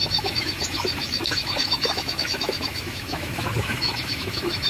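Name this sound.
animal chirping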